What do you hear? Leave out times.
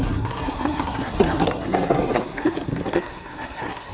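Orbea Wild FS electric mountain bike descending a rough dirt trail, recorded on an action camera: tyres rolling over dirt and stones, with frequent knocks and rattles from the bike over bumps and wind on the microphone.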